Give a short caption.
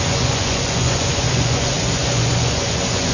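Loud hiss of compressed air from a handheld air gun and paint spray gun applying waterborne basecoat. It is over a steady low hum from the spray booth's ventilation.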